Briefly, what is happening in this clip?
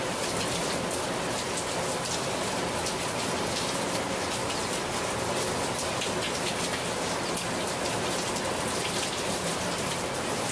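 Steady rain, with many single drops ticking close by.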